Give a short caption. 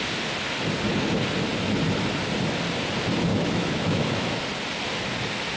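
Heavy rain pouring steadily in a thunderstorm. Several rumbles of thunder swell and fade in the first two-thirds, over the hiss of car tyres on the wet street.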